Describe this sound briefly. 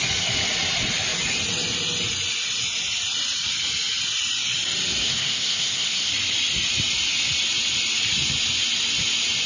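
Steady, loud hiss of machine noise from a CNC router, unchanging throughout.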